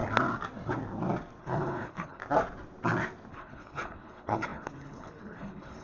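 A freshly showered small dog in an excited post-bath frenzy, making short vocal noises and snuffles in irregular bursts as it scrambles and rubs against furniture. The bursts die down about four and a half seconds in.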